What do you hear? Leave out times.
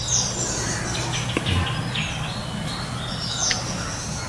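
Small birds chirping on and off, short high calls that slide downward, over a low steady hum.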